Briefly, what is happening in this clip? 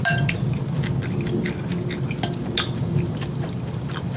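Chewing, with a metal fork clinking and scraping against a glass bowl as food is picked up; the sharper clinks ring briefly.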